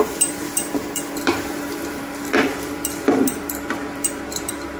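Wooden spatula stirring green peas in masala in a non-stick frying pan, scraping with scattered clicks and knocks against the pan. The two loudest knocks come about halfway through, under a faint steady hum.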